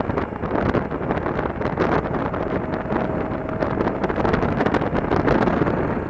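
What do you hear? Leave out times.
Motorcycle riding along a road, heard mostly as wind buffeting the microphone with the engine running underneath.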